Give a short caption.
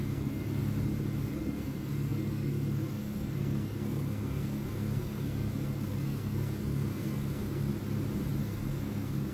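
Speedboat's outboard engines running steadily at speed, heard from inside the cabin, with the rush of the hull through the water.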